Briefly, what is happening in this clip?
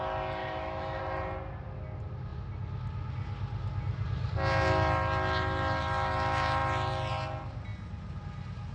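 Union Pacific freight locomotives passing close by, their air horn sounding long, long, short, long, the grade-crossing signal. Under and after the horn, a continuous low rumble of the diesels and the freight cars rolling past.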